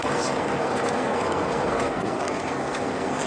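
Steady low hum of a passing 1000-foot Great Lakes freighter's machinery, over a haze of wind and water noise.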